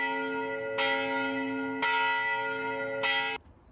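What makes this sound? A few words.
church bell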